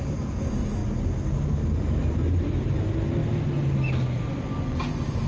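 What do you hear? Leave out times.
City bus interior while driving: the engine drones steadily under road and body noise, with a few short rattles.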